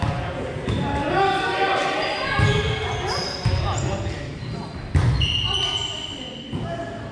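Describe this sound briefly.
Volleyball players' voices calling and chattering, echoing in a large gym, with a few sharp smacks of the volleyball being hit or landing on the hardwood floor and short high sneaker squeaks.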